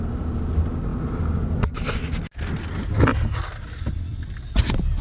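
Steady low rumble of a vehicle moving, heard inside its cabin; after a cut about halfway, the low cabin rumble goes on while a paper fast-food bag crackles a few times as it is opened and rummaged through.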